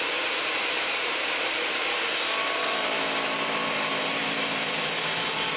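Bosch 4100XC-10 15-amp 10-inch job-site table saw running at speed with a steady whir, growing slightly louder and fuller about two seconds in as an oak board is fed toward the guarded blade.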